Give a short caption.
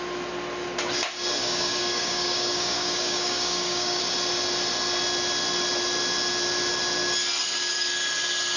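Table saw running steadily with a 7¼-inch, 24-tooth thin-kerf circular saw blade, crosscutting pallet-wood boards.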